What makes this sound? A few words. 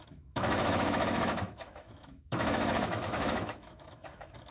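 sewing machine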